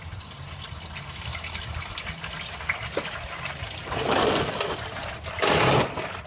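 Used diesel engine oil draining from the oil pan in a thin steady stream and splashing into a plastic drain pan during an oil change. Two louder bursts of noise come about four and five and a half seconds in, the second the loudest.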